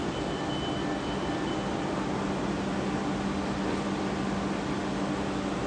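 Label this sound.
train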